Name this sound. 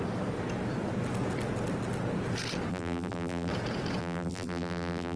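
camera shutter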